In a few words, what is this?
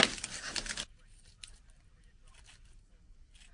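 plastic film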